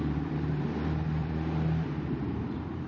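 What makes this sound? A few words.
engine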